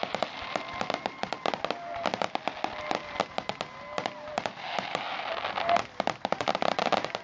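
Grand-finale fireworks barrage: sharp aerial shell bursts in rapid succession, several a second, stopping shortly before the end.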